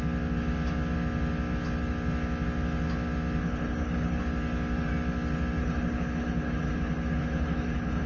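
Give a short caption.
Steady electrical hum from the reflow equipment while it heats the circuit board.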